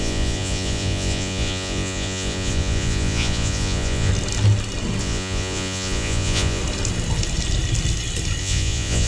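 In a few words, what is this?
running water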